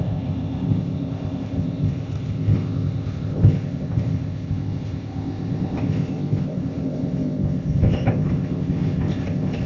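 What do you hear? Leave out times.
Tram running along its rails, heard from inside the car: a steady rumble of wheels on track with a few steady motor tones.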